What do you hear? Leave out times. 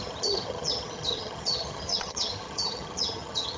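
Woodland birdsong.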